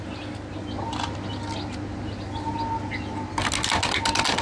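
Clear plastic blister tray crackling and clicking as a diecast toy car is pried out of it, a quick run of sharp clicks starting about three and a half seconds in. Before that only a low steady background hum.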